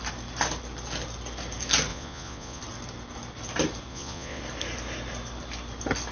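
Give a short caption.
A dog crunching dry kibble.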